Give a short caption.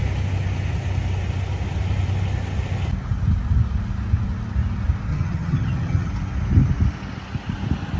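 Outdoor road-traffic noise: a steady low rumble of motor vehicles.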